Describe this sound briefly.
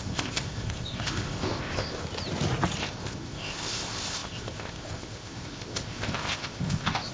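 An elephant browsing close by in dense bush.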